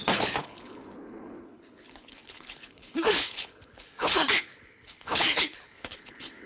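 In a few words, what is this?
breaking glass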